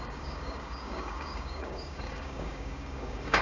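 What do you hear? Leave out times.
O gauge model tank locomotive with DCC sound running slowly, a steady low hum.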